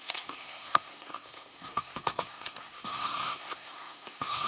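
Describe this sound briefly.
Camera shutter firing repeatedly.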